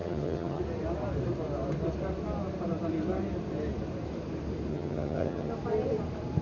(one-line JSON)
{"title": "U de M, Medellín, Antioquia, Colombia - Viaje en metroplus desde estación Udem hasta belén", "date": "2021-11-08 14:07:00", "description": "Sonido ambiente en el metro plus entre las estaciones Udem y Belén.\nCoordenadas: 6°13'50.9\"N+75°36'33.9\"W\nSonido tónico: voces hablando, sonido de motor.\nSeñales sonoras: puertas hidráulicas abriendo, señal de abrir puertas, avisos por altavoces.\nGrabado a la altura de 1.60 metros\nTiempo de audio: 3 minutos con 40 segundos.\nGrabado por Stiven López, Isabel Mendoza, Juan José González y Manuela Gallego con micrófono de celular estéreo.", "latitude": "6.23", "longitude": "-75.61", "altitude": "1561", "timezone": "America/Bogota"}